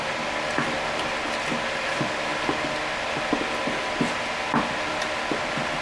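Rubber tire balls being pushed and squeezed into an ATV tire, giving scattered light knocks and rubbing over a steady hiss, with one sharper knock a little under five seconds in.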